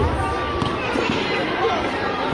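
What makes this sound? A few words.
judo throw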